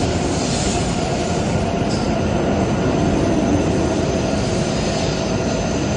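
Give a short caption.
A Hokuriku Shinkansen Hakutaka bullet train pulling into the platform.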